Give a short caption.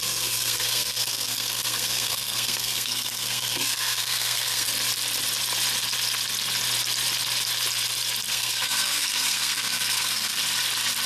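Goat meat browning with onion and garlic in a pot, sizzling steadily, with a few faint knocks along the way.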